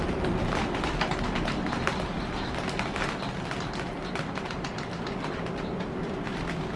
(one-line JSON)
{"title": "workum, het zool: marina, berth h - the city, the country & me: rainy morning", "date": "2015-06-23 10:13:00", "description": "rainy morning aboard\nthe city, the country & me: june 23, 2015", "latitude": "52.97", "longitude": "5.42", "altitude": "1", "timezone": "Europe/Amsterdam"}